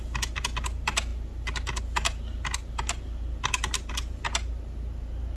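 Plastic keys of a desktop calculator being pressed in quick irregular runs of clicks, a few a second, as a column of figures is keyed in and added up. A low steady hum lies underneath.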